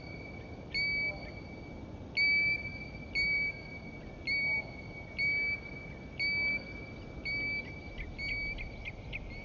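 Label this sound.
bird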